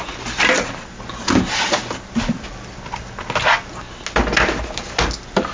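A cardboard laptop shipping box being handled: its flaps and a cardboard insert with a plastic film sheet pulled out and laid on the bench, giving a string of irregular scrapes and knocks, with the heaviest thumps a little past the middle.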